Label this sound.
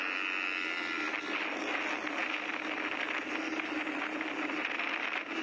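quad bike engine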